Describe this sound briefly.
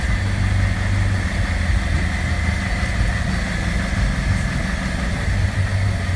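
2007 Dodge Caliber's four-cylinder engine idling steadily, a rough idle that the owner says has not been fixed.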